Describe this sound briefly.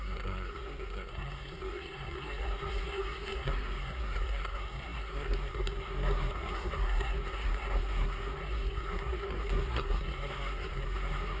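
Bicycle rolling along a gravel and dirt path: steady rumble of the tyres and the ride, with wind on the microphone, and a few sharp ticks and knocks from bumps in the surface.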